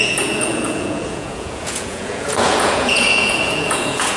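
Table tennis rally in a large sports hall: a handful of sharp clicks as the celluloid ball strikes the paddles and table, with high, steady squeaks of players' shoes on the court floor near the start and again toward the end.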